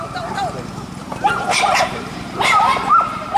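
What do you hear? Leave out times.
A dog barking on and off, mixed with people's voices calling out, and a few sharp knocks.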